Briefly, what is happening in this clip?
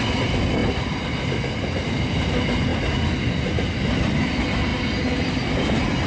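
Freight train of open wagons rolling past, a steady loud rumble of wheels on the rails.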